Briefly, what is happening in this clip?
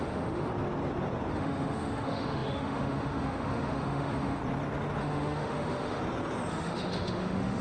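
A motor vehicle's engine running steadily under loud road noise.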